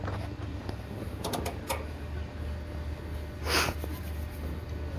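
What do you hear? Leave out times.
Ambience in the stands.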